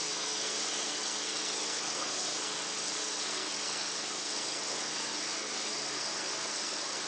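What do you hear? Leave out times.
Wood-Mizer LT15 band sawmill running, its band blade cutting through a hard maple log.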